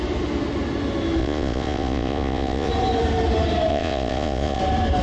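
Chiba New Town Railway 9100 series electric train pulling into the station, its wheels rumbling and growing louder as it nears. From about one and a half seconds in, a motor whine falls slowly in pitch as the train slows.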